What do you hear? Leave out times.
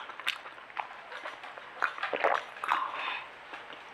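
A man drinking water from a glass in sips and gulps, with irregular small mouth clicks, swallows and breathy hisses.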